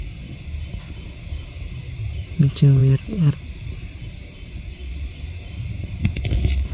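Insects chirring steadily in the background, a high pulsing trill that keeps going, over a low rumble.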